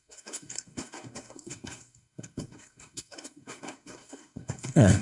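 Felt-tip marker writing on paper: faint, quick, short scratching strokes. A brief, louder voice sound cuts in about five seconds in.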